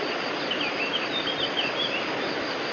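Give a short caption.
Shallow stream running over stones, a steady rush of water, with small birds chirping in two short bursts over it and a steady high trill underneath.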